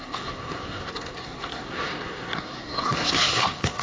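A man breathing hard in noisy puffs, with rubbing and rustling against the camera microphone as he handles a freshly caught snake; a few sharp clicks near the end.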